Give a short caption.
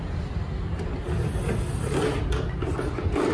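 Plastic Bruder MAN TGS toy garbage truck rolled across cardboard on the floor, its wheels making a low rumble.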